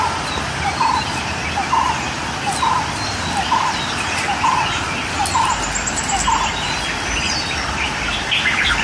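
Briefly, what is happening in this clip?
Forest birds calling over a steady background hiss.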